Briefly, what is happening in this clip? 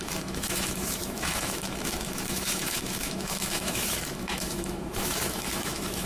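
Plastic courier mailer crinkling and rustling as it is cut open with scissors and pulled apart, with a few sharp snips and clicks along the way.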